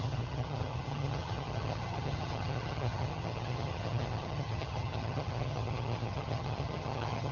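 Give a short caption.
The passenger coaches of a diesel-hauled express rolling past, their wheels clacking over rail joints.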